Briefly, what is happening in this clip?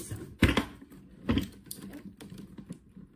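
Knocks and clicks of a hard-shell suitcase being handled.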